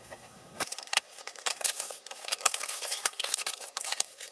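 Cardboard printer box being slit open along its taped top and its flaps pulled back: an irregular run of crackles, scrapes and sharp clicks of cardboard and tape.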